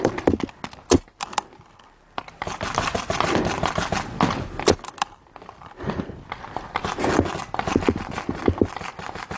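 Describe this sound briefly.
Paintball markers firing in a game.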